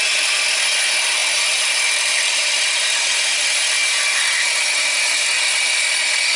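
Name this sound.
jigsaw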